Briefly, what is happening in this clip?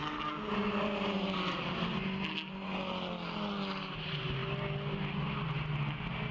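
Racing car engines, Renault Clio Cup cars going by at race speed. Each engine note climbs and falls again and again through the gear changes and corners, and at times two cars' notes overlap.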